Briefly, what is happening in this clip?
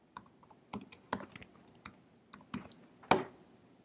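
Computer keyboard typing.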